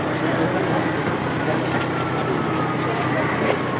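Steady street traffic noise with a faint whine sliding slowly down in pitch, under background voices.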